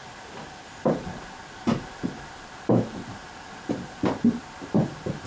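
A string of about nine irregular knocks and thuds on wood, sometimes two close together, over a faint steady hiss.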